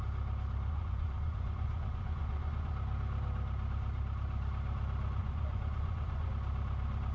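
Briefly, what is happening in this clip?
Cessna 150's four-cylinder Continental O-200 engine and propeller running steadily on the ground, heard from inside the cabin as an even, loud low drone.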